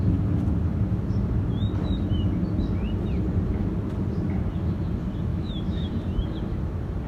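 Distant Airbus A320-214's CFM56 jet engines giving a low, steady rumble that slowly fades as the aircraft moves away. Small birds chirp in short up-and-down notes every second or two over it.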